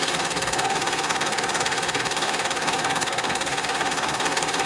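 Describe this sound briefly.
Steady mechanical whirring with one constant hum that does not change with the pictures: the running noise of a film projector under silent Super 8 footage, not the locomotives themselves.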